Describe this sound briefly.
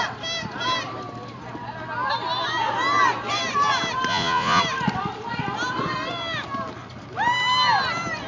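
High-pitched voices yelling in short, repeated shouts through most of the run, with the faint thud of a galloping horse's hooves on arena dirt.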